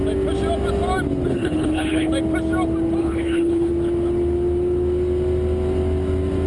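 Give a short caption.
Holden V8 race car engine under hard acceleration, heard from inside the cabin.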